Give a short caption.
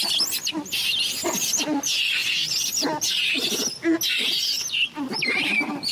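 Macaque monkeys screaming: a rapid, continuous run of loud, high-pitched shrieks and squeals that swoop up and down in pitch, with brief gaps between calls.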